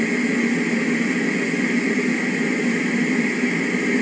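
White noise machine running with a steady hiss.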